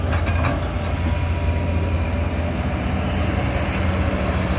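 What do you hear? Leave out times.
Hitachi Zaxis 200 hydraulic excavators' diesel engines running steadily with a low drone while digging earth. Occasional short sharp knocks come from the machines at work.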